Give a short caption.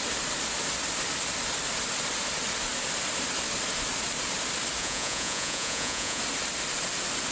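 Waterfall.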